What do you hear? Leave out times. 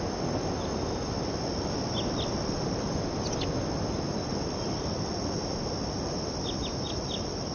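Insect chorus, likely crickets: a continuous high-pitched shrill with scattered short chirps over a soft hiss, steady throughout.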